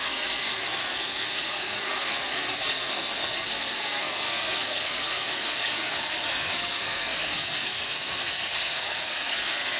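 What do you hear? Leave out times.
Boeing 747-200's jet engines at taxi power as the airliner rolls past: a steady, loud hiss with a high-pitched whine.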